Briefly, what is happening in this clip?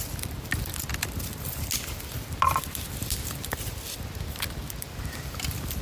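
Dry wood kindling and shavings snapping with sharp cracks at irregular intervals.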